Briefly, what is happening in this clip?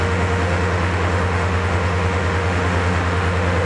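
Class 55 Deltic locomotive 55002 idling at a standstill, its Napier Deltic two-stroke diesel engines running with a steady deep drone.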